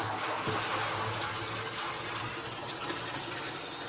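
Liquid poured from a stainless steel bucket into a copper pot still: a steady gushing splash that starts suddenly and eases a little toward the end. It is the charge of water and alcohol going into the still before distilling.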